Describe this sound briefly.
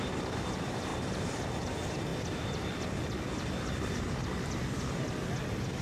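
AgustaWestland AW101 (JMSDF MCH-101) helicopter running on the ground as it taxis: a loud, steady rush of turbine engine and main rotor noise with a fast regular rotor beat.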